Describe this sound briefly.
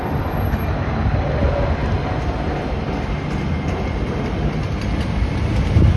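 Diesel city bus idling at a stop.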